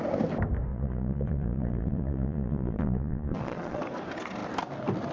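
Skateboard wheels rolling on concrete, with sharp clacks of boards popping and landing; the loudest slap comes about three seconds in.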